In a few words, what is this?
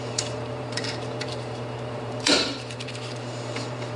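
hand tools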